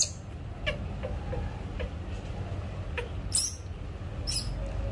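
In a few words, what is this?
monkey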